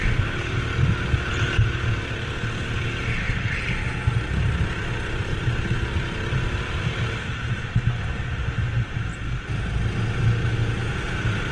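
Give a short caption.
Go-kart engine running under the driver, its pitch rising and falling again and again as it revs out of corners and backs off into them.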